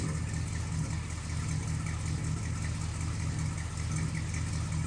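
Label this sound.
car engine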